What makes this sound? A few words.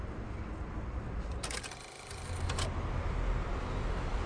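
traffic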